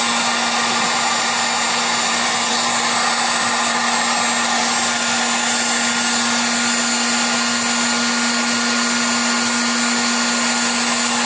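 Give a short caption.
Electric heat gun running steadily, blowing hot air to shrink heat-shrink tubing onto motor lead wires: a constant rush of air over a steady low hum.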